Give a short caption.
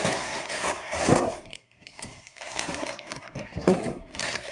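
Laptop packaging being handled: the foam insert scrapes and rubs against the cardboard box as it is lifted out, and the plastic bag around the laptop crinkles.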